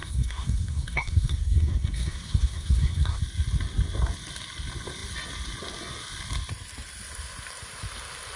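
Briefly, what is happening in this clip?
Food sizzling as it fries in oil in a metal pot over a wood fire, stirred with a wooden spoon, with a few short ringing tones.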